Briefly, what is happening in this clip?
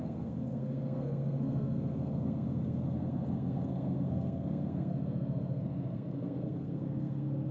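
Mercedes-Benz Citaro C2 city bus engine and drivetrain running at highway speed, heard from inside the bus cabin.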